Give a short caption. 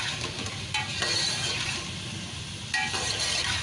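A metal spoon stirring taro masala in a metal pot while the oil sizzles, as the masala is fried down (bhuna) in mustard oil. A couple of louder scrapes of the spoon against the pot ring briefly.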